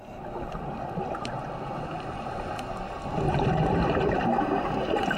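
Underwater ambience picked up by a diving camera: an even rushing of water with scattered faint clicks. About three and a half seconds in it turns louder and rougher, with a low bubbling rumble.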